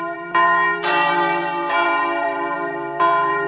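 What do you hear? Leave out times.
Church bells pealing.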